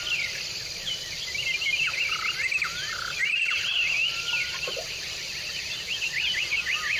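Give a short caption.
Birds calling in a busy, continuous chorus of short chirps and whistled notes, over a steady high insect drone.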